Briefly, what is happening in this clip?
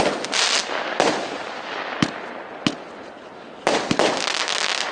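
A 19-shot, 0.8-inch consumer firework cake firing through its shots.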